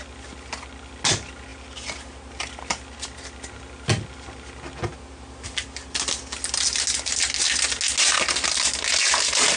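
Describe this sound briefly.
Two long spells of a foil trading-card pack wrapper tearing and crinkling, with sharp clicks and slides of cards being flipped and sorted by hand in between.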